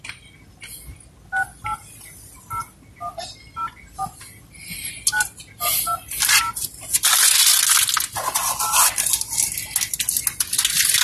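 Mobile phone touch-tone keypad beeps, about a dozen short two-note tones in uneven succession, as numbers are keyed into an automated phone line. From about six and a half seconds in comes a loud, continuous rustling and scraping.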